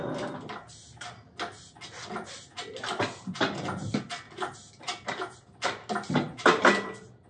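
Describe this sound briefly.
Irregular clunks, knocks and scrapes of metal engine parts and hand tools being handled during a flathead Ford engine teardown.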